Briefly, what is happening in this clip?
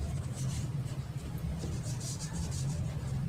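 A pen writing on a sheet of paper.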